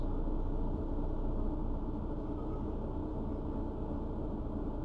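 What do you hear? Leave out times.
Mercedes-Benz Citaro city bus's rear-mounted engine idling steadily.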